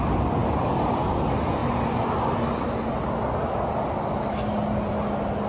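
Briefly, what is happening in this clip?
Steady highway traffic noise from the multi-lane road under the bridge.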